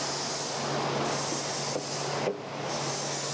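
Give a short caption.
Forrest Model 204 bandsaw running, its one-inch 3-tooth-per-inch hook-tooth blade cutting lengthwise through a roll of polypropylene film wound on a hard cardboard core.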